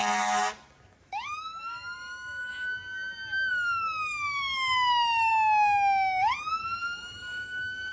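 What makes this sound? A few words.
siren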